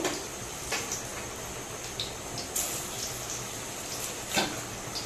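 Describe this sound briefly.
Jackfruit chops deep-frying in hot mustard oil in a kadai: a steady sizzle with scattered crackles and pops.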